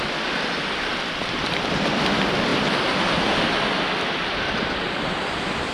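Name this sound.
sea waves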